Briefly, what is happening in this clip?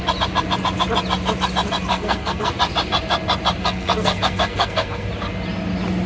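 Egyptian geese calling: long runs of rapid, rasping pulses, over a steady low hum.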